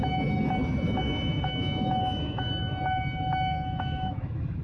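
A railway level-crossing alarm rings about two strokes a second over the rumble of a passing KRL commuter electric train. The alarm cuts off about four seconds in, as the train clears the crossing.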